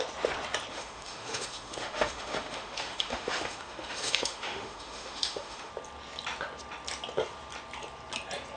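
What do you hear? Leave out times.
Boiled crab legs and lobster shells being cracked and picked apart by gloved hands, with chewing and the odd clink of cutlery: a steady run of sharp crackles and clicks throughout, over a faint steady hum.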